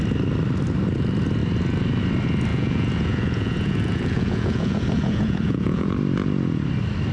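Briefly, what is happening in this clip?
Honda LEAD125 scooter's single-cylinder engine running steadily while riding, mixed with steady road noise.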